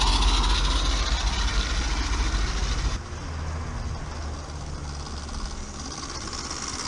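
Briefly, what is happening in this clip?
A small garden-railway train running on outdoor track, its wheels rattling along the rails.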